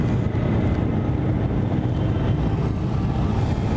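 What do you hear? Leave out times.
Steady, loud riding noise from the back of a moving Vespa scooter: engine, road and wind rumble blended with many motorcycles running close alongside.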